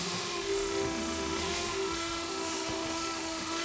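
Car-wash cleaning machinery running with a steady drone, several held tones over a hiss. A deeper rumble comes in about half a second in and fades after about two seconds.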